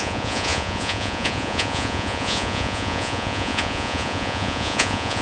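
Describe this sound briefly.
Fan coil unit filter panels and sheet-metal frames knocking and scraping as they are handled and slid along the unit's rails.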